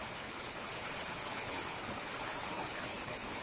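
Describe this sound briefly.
Crickets trilling steadily, a continuous high-pitched pulsing chirr.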